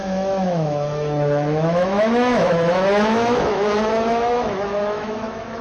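Rally car engine revving hard as the car launches off the start line, its pitch climbing and then dropping sharply at each of three gear changes. It is loudest about two and a half to three and a half seconds in, then fades as the car pulls away.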